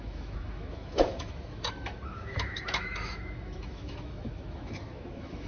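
A few light clicks and clinks over a steady low hum: one sharper click with a short ring about a second in, then a quick cluster of small clicks a second or so later.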